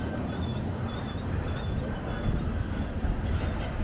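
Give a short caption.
Freight train of covered hopper cars rolling steadily through a level crossing: a continuous rumble of wheels on rail.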